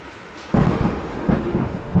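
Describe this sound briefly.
Heavy rain falling steadily.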